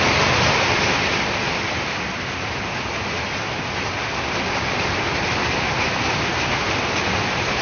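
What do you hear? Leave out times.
Heavy rain falling: a steady, even hiss of rain that does not let up.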